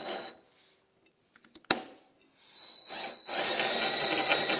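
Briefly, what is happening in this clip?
Cordless drill driving a drill bit into a cast aluminium engine case to drill out a stripped thread hole. A couple of short trigger bursts and a click come first.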